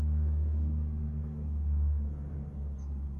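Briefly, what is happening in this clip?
Aircraft flying overhead.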